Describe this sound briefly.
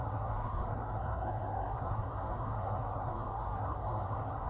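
Light aircraft's piston engine running steadily at low power, a constant even hum heard from inside the cockpit.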